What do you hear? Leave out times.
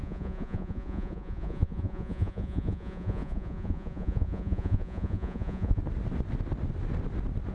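Steady rushing wind noise from airflow buffeting a GoPro Hero 3 camera mounted on a Multiplex Cularis RC glider in flight, heaviest in the low end.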